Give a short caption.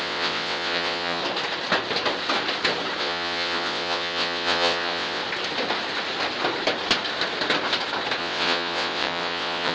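Hail and rain falling on bare ground: a steady, dense patter of small hailstones and raindrops hitting the earth, with many sharp little ticks through it.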